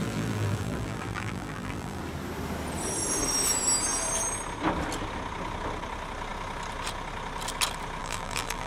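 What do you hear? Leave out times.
Garbage truck sound.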